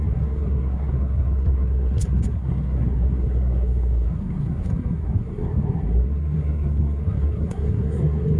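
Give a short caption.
Ford Mondeo TDCi diesel engine and drivetrain heard from inside the cabin while driving slowly, with a deep rumble that comes and goes in long stretches as the revs change. This is the noise on changing down gears that the owner suspects comes from a worn dual-mass flywheel or a clutch release bearing.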